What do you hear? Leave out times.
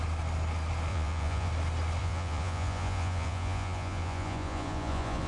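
Heavy lorry's diesel engine droning steadily at cruising speed.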